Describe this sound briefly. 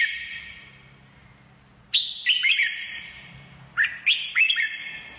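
Red-whiskered bulbul singing.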